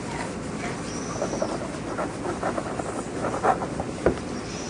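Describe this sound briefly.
Pencils scratching on paper as people write quickly, in short irregular spells of strokes.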